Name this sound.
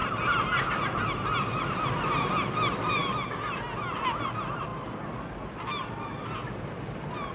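bird flock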